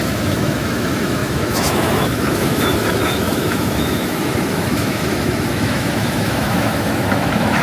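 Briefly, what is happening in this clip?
Steady rushing of floodwater, with wind noise on the microphone.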